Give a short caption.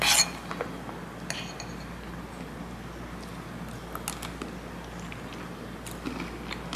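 A metal spoon clinking and scraping against a ceramic bowl as thick yogurt with granola is stirred and scooped, with quiet chewing in between.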